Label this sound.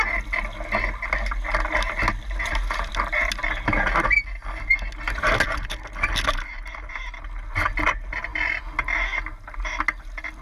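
water splashing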